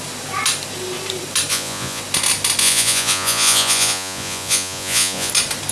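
Light clicks and taps of two 3D-printed plastic parts and their thin metal pins being handled and lined up in the fingers, with a rapid cluster of clicks midway through.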